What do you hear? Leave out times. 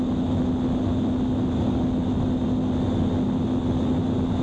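Small airplane's engine droning steadily in cruise flight, with a strong constant hum and wind noise over it.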